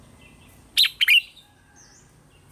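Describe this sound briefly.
Red-whiskered bulbul singing.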